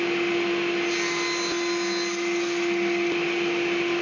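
Axminster cast-iron bench table saw with an induction motor, running at a steady single pitch while a board is ripped along the fence. The cutting noise is heaviest from about a second in to about halfway through.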